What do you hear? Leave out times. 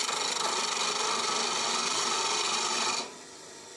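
A turning tool cutting a spinning spindle of pale wood on a wood lathe.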